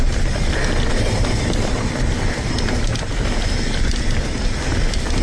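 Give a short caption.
Mountain bike riding fast down a packed-dirt singletrack: tyres rolling over the dirt, with wind rumbling on the camera microphone.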